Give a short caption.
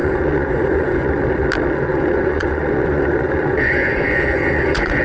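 Bicycle riding along an asphalt road, heard from a bike-mounted camera: steady wind and tyre noise, with sharp clicks and rattles from the bike over bumps.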